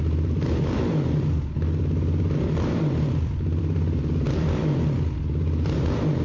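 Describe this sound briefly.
Yamaha YFZ450R's single-cylinder four-stroke engine idling steadily, its idle held by a manual idle adjuster fitted in place of a failing IAC valve.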